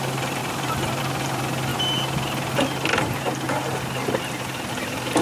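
Small boat's outboard motor idling with a steady low hum, with two sharp knocks, one about two and a half seconds in and one near the end.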